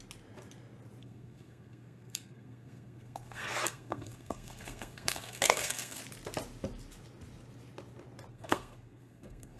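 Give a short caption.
A sealed, shrink-wrapped hobby box of trading cards being torn open by hand.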